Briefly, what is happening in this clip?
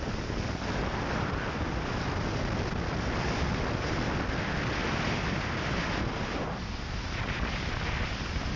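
Loud, steady wind rush over a helmet-mounted camera microphone on a motorcycle moving at road speed.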